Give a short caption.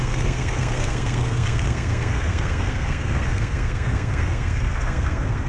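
Yamaha FJR1300A's inline-four engine running at road speed, with wind rushing over the microphone.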